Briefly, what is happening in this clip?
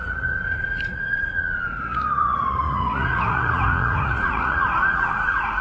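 Emergency vehicle siren sounding on a city street.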